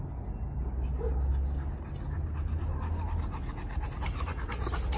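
A dog panting hard during rough play, over a steady low rumble.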